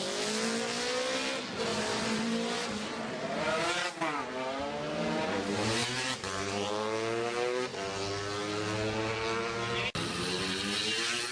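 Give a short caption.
Classic racing motorcycles passing at full throttle, several engines overlapping. Their pitch keeps climbing as they accelerate and drops as they shift gear and go by.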